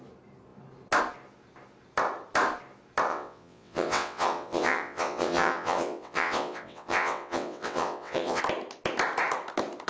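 A slow clap: single hand claps about a second apart, joined about four seconds in by several more people clapping faster, about three or four claps a second, building into a small round of applause.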